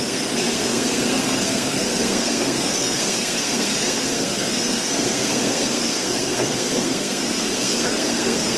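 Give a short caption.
Steady, loud machinery din of a plastic-drum blow-moulding machine running, with a steady high whine held over it.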